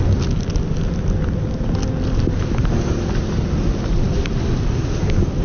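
Rain and tyre hiss of traffic on a wet city street, with wind buffeting the microphone and scattered sharp ticks throughout.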